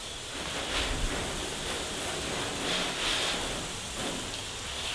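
Water spraying from a garden-hose spray nozzle onto a car's windshield, roof and hood: a steady hiss of spray on the paint and glass.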